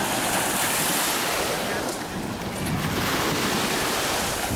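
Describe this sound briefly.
Small waves breaking and washing up on a sandy shore.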